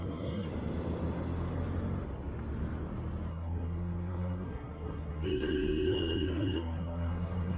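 Yamaha FZS V3 motorcycle's single-cylinder engine running steadily as the bike gathers speed in traffic. A vehicle horn sounds one steady two-note blast of just over a second, about five and a half seconds in.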